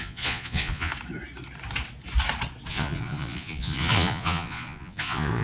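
Scattered light clicks and rustles of hands-on kitchen work, irregular and without a steady rhythm.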